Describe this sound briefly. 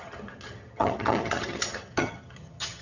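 Wooden spatula knocking and scraping in a nonstick frying pan, breaking up blocks of instant noodles in simmering water, in irregular clattering strokes.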